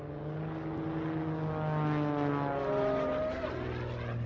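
Propeller engine of an aerobatic plane flying past: a steady drone, louder toward the middle, whose pitch drops about three and a half seconds in as it goes by.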